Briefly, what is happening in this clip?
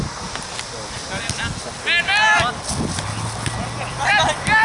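Men shouting short calls across an open soccer field during play.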